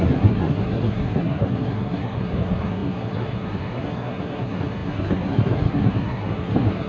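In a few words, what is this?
ocean waves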